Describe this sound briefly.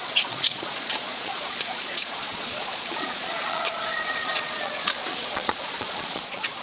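A knife clicks and taps on a wooden chopping board as firm green fruit is sliced and cored.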